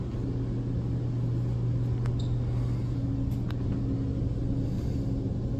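A steady low hum, with a few faint clicks about two and three and a half seconds in.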